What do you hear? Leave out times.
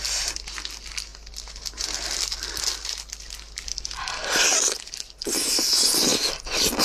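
Close-miked eating of braised shellfish in sauce.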